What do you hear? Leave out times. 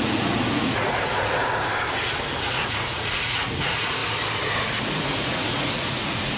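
High-pressure water jet from a car-wash pressure-washer wand, spraying mud off a zero-turn mower deck and an aluminium trailer bed in a steady hiss.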